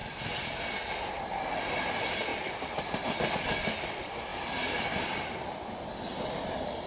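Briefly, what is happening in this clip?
CFR class 060-EA electric locomotive approaching with a rising high whine, sounding two horn blasts.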